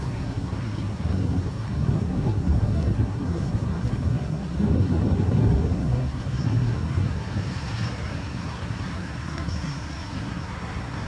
Poznan, city limits, close to Morasko Campus - fright train
a very long fright trains passing just in front of the mics. every passing car has slightly different characteristic of its rumble and wailing.